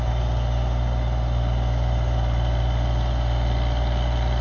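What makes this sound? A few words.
tractor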